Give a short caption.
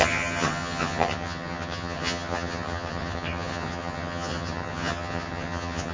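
Steady machine hum of a vertical clothes baler.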